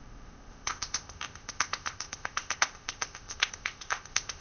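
Fast hand-clapping game: two people's palms clapping and slapping together in a quick run of sharp claps, several a second, starting about a second in. A low steady hum sits underneath.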